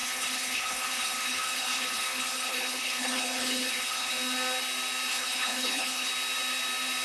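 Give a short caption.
Spindle motor of a T8 Mini desktop CNC running steadily while its V-shaped engraving bit mills traces into a copper-clad PCB blank: a constant hum with a whine and hiss above it, swelling slightly now and then.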